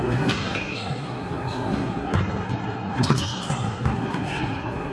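A basketball being dribbled on a hard gym floor, a few irregular bounces that echo in the large hall, with short high sneaker squeaks in between.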